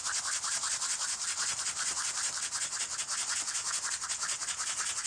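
Fine dirt-and-pastel scenic dust being sifted through a stocking, rubbed quickly and evenly at about eight strokes a second.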